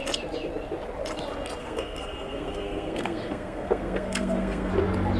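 Close-miked wet chewing, lip smacks and mouth clicks from eating oily mutton fat curry and rice by hand. A low hum comes in near the end.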